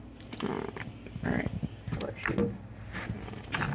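Irregular knocks and rustling of a handheld phone being moved and handled, several short bumps in a row.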